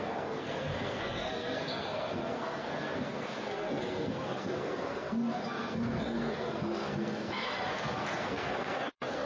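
Table tennis ball clicking off bats and the table during rallies, over steady crowd chatter in a large hall. The audio cuts out for an instant near the end.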